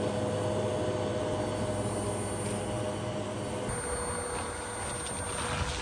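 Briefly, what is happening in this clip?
MOOSOO U1400-PLUS upright vacuum cleaner running steadily with a whining motor hum as its power brush head is pushed over carpet, sucking up spilled Cheerios.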